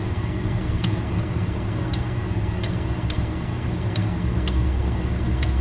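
Computer mouse clicking: about eight sharp, light clicks at uneven intervals, over a steady low hum.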